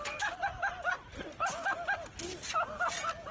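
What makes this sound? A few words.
laughter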